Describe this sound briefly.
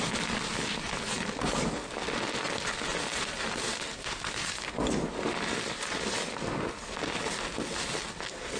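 Blocks of dyed, powder-coated gym chalk being squeezed and crumbled in bare hands: dense crisp crunching with frequent sharp snaps as the blocks break apart.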